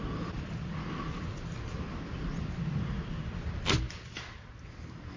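Crossbow firing: one sharp, loud snap of the string and limbs about three and a half seconds in, followed by a few faint clicks.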